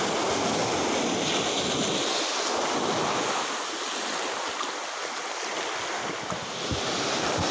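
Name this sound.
ocean waves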